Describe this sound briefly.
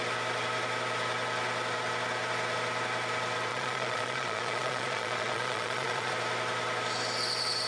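Grizzly G4003G gear-head lathe running steadily at speed, a low hum with a steady gear whine over it, while a boring bar takes a light skim cut inside the bore of a chuck backing plate.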